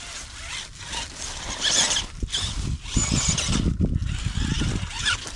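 Axial Capra UTB18 1/18-scale RC crawler driving through dry fallen leaves and climbing a log pile: crackling leaves and scraping from the tyres, with a run of bumps and knocks on the wood in the second half, the loudest part.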